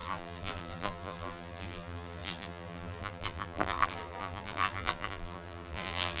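Dry leaves and twigs crackling in scattered, irregular sharp clicks as someone shifts in dry brush, becoming a denser rustle about six seconds in.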